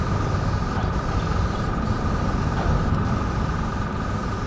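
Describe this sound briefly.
Revell Vario bottom-feed airbrush spraying paint at about 10 psi.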